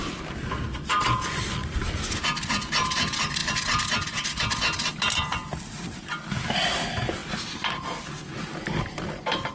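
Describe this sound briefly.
Ratchet wrench clicking in quick runs as a socket turns the front brake caliper bolts, with clinks of metal tools between runs.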